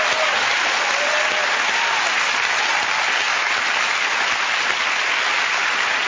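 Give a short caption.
Studio audience applauding steadily.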